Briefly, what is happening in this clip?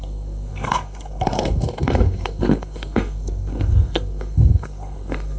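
Close-miked biting and chewing of chunks of white chalk coated in cocoa sauce: a steady run of sharp, dry crunches and snaps.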